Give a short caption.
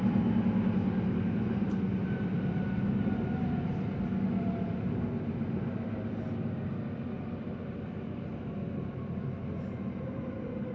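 Inside a local electric train on the San'yō Main Line: steady rumble of wheels on rail.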